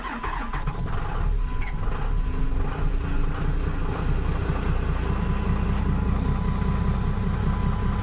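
Dodge Ram's 12-valve Cummins 5.9-litre straight-six turbo-diesel being cranked from cold on its batteries. It is a little slow to catch, then fires and settles into a steady diesel idle, with the starter held engaged for about six seconds until it runs smoothly on its own.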